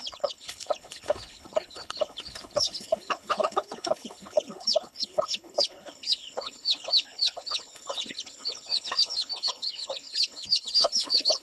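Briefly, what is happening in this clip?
A flock of jungle chickens calling: a dense, continuous chorus of rapid high peeps.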